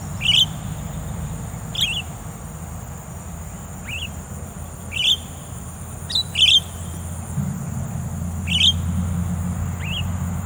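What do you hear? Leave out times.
Javan mynas calling.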